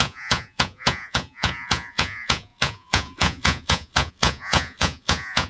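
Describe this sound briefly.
A wooden spoon beating a raw chicken breast flat on a plastic cutting board.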